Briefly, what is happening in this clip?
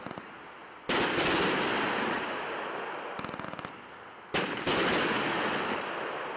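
Pro-Fusion 'Blue Mine to Gold Crown' category 4 firework firing its sequence of mine shots and gold bursts.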